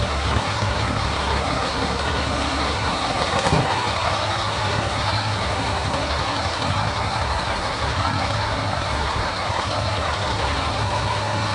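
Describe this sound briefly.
GMC C7500 medium-duty truck engine idling steadily.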